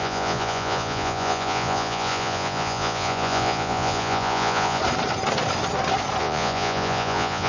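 Steady rattling travel noise on a paved road: the engine and wind of the vehicle carrying the microphone, mixed with a bullock cart's wooden wheels rolling on asphalt beside it.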